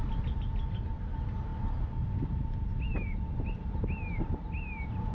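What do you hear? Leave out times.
A scooter riding along a paved trail: a steady thin motor whine over a continuous low rumble.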